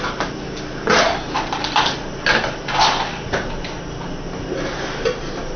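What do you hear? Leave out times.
Metal pots, pans and utensils clattering.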